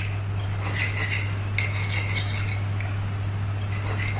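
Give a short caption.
Metal cutlery scraping and clinking against a ceramic plate as fried instant noodles are gathered, in several short strokes, over a steady low hum.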